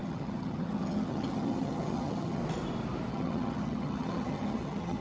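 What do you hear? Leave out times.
Metal cutlery clinking against a dinner plate during a meal: a few light clicks.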